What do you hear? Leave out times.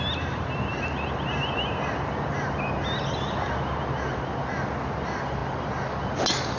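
Birds chirping and calling over a steady outdoor background.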